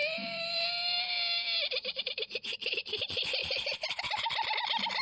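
A very high-pitched vocal squeal, held for about two seconds, breaks into a fast string of short high yelps that climb in pitch, like a shrill giggle.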